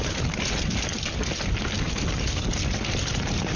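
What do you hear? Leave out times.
Steady wind rush on the microphone with the rumble of a mountain bike being ridden over a trail.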